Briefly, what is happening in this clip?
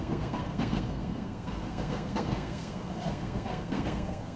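Commuter electric train running, heard from inside the passenger car: a steady rumble of wheels on rail with repeated clicks over the rail joints.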